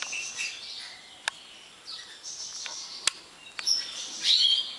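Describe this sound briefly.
Many caged finches, large 'major' European goldfinches among them, chirping and twittering in quick overlapping high calls.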